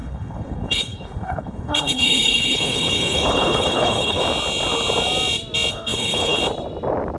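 Car driving on a rough road with a steady low rumble from the engine and tyres. A short shrill high tone comes about a second in, then a long shrill high sound from about two seconds in that breaks twice before stopping near the end, with voices under it.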